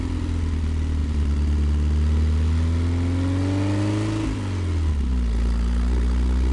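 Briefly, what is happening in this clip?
1964 Volkswagen Type 2 Microbus's air-cooled flat-four engine pulling uphill.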